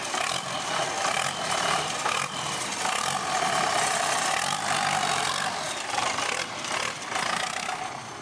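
Engine of a turbocharged rat rod running steadily as the car pulls away slowly.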